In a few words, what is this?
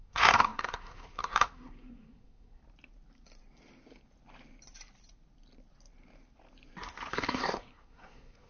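cutlery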